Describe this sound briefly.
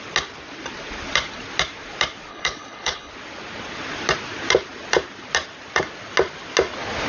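Knife blade chopping at a green bamboo cup resting on a log.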